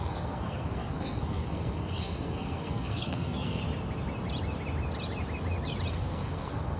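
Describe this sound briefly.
Outdoor ambience: birds chirping repeatedly over a steady background hiss.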